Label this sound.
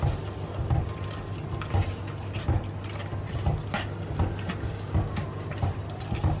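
stirring ladle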